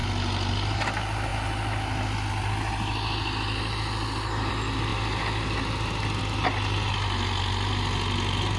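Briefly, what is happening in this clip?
Case 580D backhoe loader's diesel engine running steadily with a deep drone while the operator works the backhoe arm.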